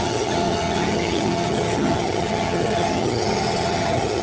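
Motorised arthroscopic shaver running in short runs, a low mechanical hum that cuts out and starts again every second or so while it cleans the joint. A soft knock about two seconds in.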